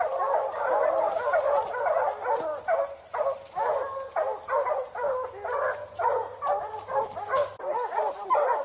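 A pack of bear hounds baying and barking together at a black bear up a tree. Many voices overlap in a dense chorus at first, then thin into separate barks, about two or three a second.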